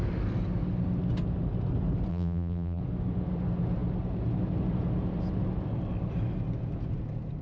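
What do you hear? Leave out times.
Vehicle engine running steadily at cruising speed, with tyre noise rolling over a gravel road, heard from inside the cab.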